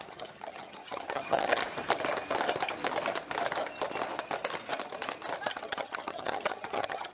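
Hooves of a team of heavy draught horses clip-clopping at a walk on an asphalt road, an uneven overlapping clatter that gets louder about one and a half seconds in.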